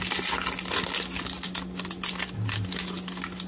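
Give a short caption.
A foil-wrapped 2020 Donruss Optic trading-card pack being torn open and peeled apart by hand.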